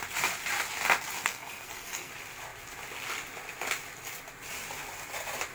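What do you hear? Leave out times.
Bubble wrap being handled and pulled: plastic crinkling and rustling in irregular bursts with sharp crackles.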